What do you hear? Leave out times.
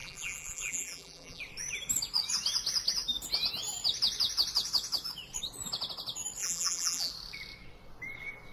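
Wild songbirds singing in woodland: a busy mix of high chirps, fast trills and runs of repeated whistled notes.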